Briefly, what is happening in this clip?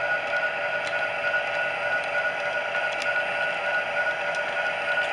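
Model train rolling steadily past on the layout track, its motor and wheels making a steady whine with several held tones.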